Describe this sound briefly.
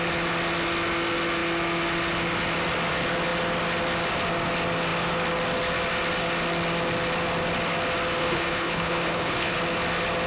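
GWS Stearman RC model biplane in flight, heard from a camera on its airframe: the electric motor and propeller hum steadily, stepping slightly up and down in pitch with the throttle. A constant rush of wind on the microphone runs underneath.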